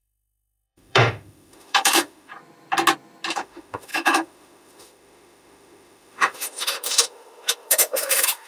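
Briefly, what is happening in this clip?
Metal parts knocked and clinked in a series of short separate sounds as they are handled and clamped in a machine vise.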